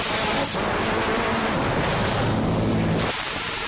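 A steady, loud hiss-like noise fills the sound, with the faint low tones of a women's choir singing underneath it; the singing drops out near the end.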